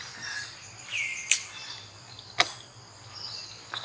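Outdoor ambience with faint bird and insect calls and one short falling chirp about a second in. Three or four sharp clicks stand out as the loudest sounds.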